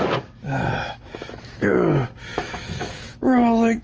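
A man's voice making short gasps and grunts, with a falling groan about two seconds in and a held "ohh" near the end: play-acted wrestling pain noises.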